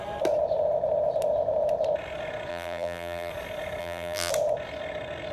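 Electric motors of a Huina RC excavator whining steadily as the boom and bucket move, louder in the first two seconds and again near the end. A short scraping rattle comes about four and a half seconds in.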